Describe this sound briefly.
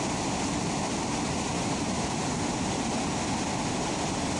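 Rushing whitewater of a river's rapids and falls: a steady, unbroken roar of churning water.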